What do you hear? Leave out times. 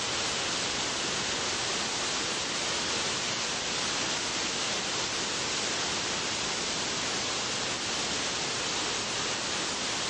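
River whitewater and falls running near flood stage: a loud, steady rush of water that does not let up.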